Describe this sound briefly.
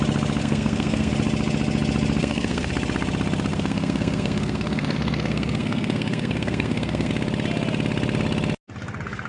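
Small fishing boat's engine running steadily under way, with water rushing along the hull.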